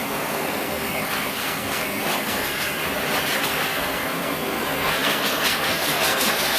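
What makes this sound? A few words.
blow dryer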